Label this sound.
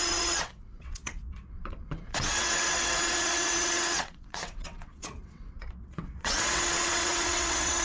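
drill, wood lathe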